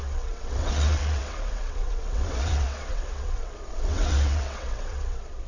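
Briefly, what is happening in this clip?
Fiat 500 engine idling steadily.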